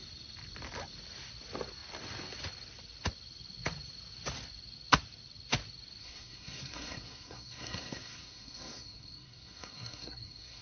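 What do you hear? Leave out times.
A faint, steady high-pitched insect drone, with scattered sharp clicks and knocks at irregular intervals.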